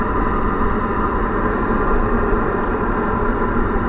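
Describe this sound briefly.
Steady drone of a Diamond DA40 NG's Austro AE300 turbo-diesel engine and propeller, heard inside the cabin, with power pulled back for a gentle cruise descent.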